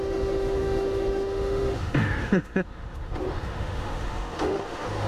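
1978 Honda Z50 Monkey's 49cc single-cylinder four-stroke engine running at steady high revs under the rider, its note dropping away about two seconds in and picking back up near the end, with wind rush over the microphone.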